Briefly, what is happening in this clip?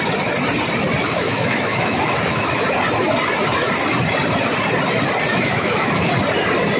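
Rushing white water of a rocky mountain river, a steady roar of rapids pouring over and around boulders.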